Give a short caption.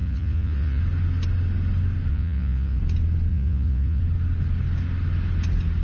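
Steady low engine drone and road rumble heard inside a car's cabin, holding an even pitch throughout.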